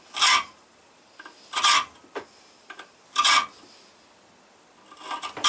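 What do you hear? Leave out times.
Hand file rasping across the spine of a steel knife blank held in a bench vise, cutting small grip notches.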